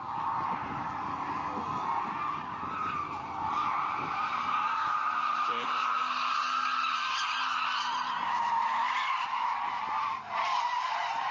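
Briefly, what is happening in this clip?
Car tyres squealing in long, wavering drifts, with engines revving underneath.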